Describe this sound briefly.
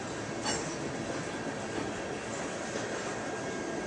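Freight train cars rolling past close by: a continuous rumble of steel wheels on rail, with clacks and knocks over the rail joints and a thin steady squeal of wheels.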